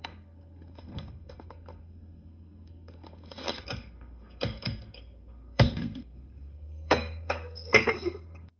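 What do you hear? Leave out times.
Hands handling food packets and kitchen items on a marble countertop: plastic packaging crinkling and tearing, with a series of taps and knocks as things are set down.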